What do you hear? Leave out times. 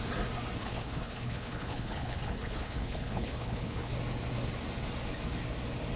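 Heavy rain and gusting wind of a severe thunderstorm, a steady, even rushing hiss with a low hum underneath.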